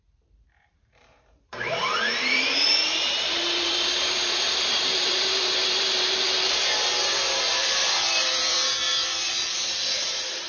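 Hitachi miter saw motor starting about one and a half seconds in with a rising whine, then running steady while its blade cuts through a thin SmartCore vinyl flooring plank. The sound drops off near the end as the cut finishes.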